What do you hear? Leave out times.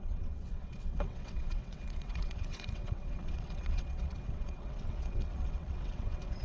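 Wind rushing over the microphone on a moving bicycle.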